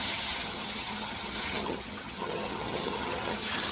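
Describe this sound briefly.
Pressure-washer jet spraying water against a car's underbody, a steady hiss.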